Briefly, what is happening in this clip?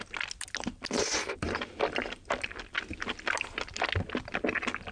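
Close-miked wet chewing and mouth smacks of rosé tteokbokki, soft rice cakes and wide glass noodles in a creamy sauce.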